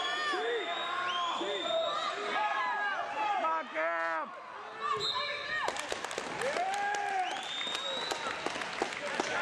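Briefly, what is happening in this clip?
Many voices shouting and cheering over one another in an echoing gym, with thuds and sneaker squeaks on the wrestling mat.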